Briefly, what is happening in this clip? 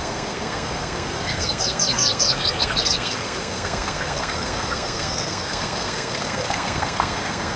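Steady rushing of a mountain stream.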